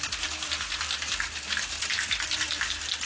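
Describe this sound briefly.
Ice cubes rattling inside a metal cocktail shaker being shaken hard: a rapid, continuous clatter of ice against the tin.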